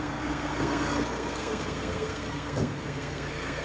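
A vehicle engine idling steadily, with one sharp knock a little under three seconds in.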